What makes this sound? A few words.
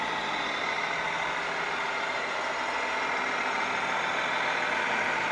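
RC truck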